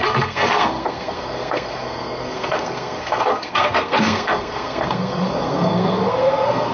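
Hydraulic log grapple setting a log onto a stacked pile: several sharp wooden knocks as the log bumps down and settles, then a low mechanical hum with a pitch that rises and falls near the end as the grapple moves away.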